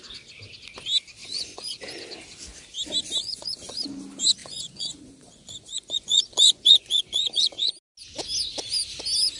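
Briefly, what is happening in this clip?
Birds chirping and peeping in rapid high notes, with an occasional lower hen cluck among them.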